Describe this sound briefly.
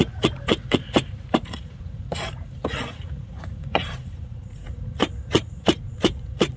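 Knife chopping walnuts on a wooden cutting board.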